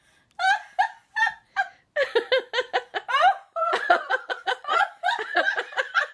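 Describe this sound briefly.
A woman laughing hard in quick, repeated bursts of breathless cackling.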